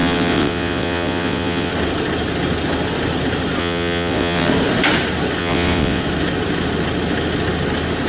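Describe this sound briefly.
Angle grinder with a cutting disc grinding through a metal door lock.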